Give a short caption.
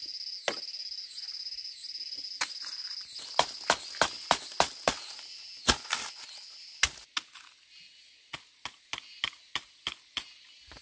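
Knife chopping food on a wooden cutting board.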